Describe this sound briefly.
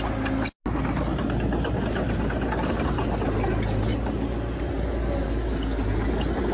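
Diesel engine of earthmoving machinery running steadily under work, with frequent small clanks and rattles.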